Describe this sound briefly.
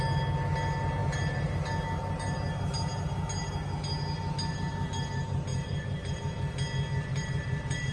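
Canadian National diesel switcher locomotive running as it passes.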